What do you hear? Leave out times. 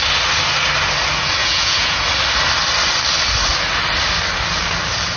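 Steaks sizzling steadily in hot olive oil in a cast iron skillet over a wood fire.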